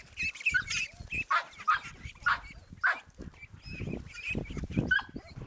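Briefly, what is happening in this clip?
A flock of young ducks calling over and over in short, rapid calls while a dog herds them, over low thumps and rustling.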